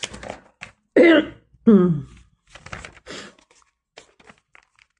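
A woman coughs twice in quick succession, a little over a second in and again under a second later, each cough falling in pitch, with faint small noises around them.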